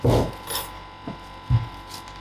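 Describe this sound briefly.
Plastic cling film pulled off its roll and crinkling as it is stretched over a baking tray of dough, in short scattered rustles.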